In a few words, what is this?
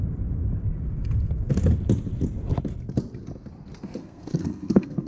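handling noise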